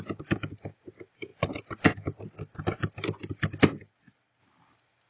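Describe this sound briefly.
Typing on a computer keyboard.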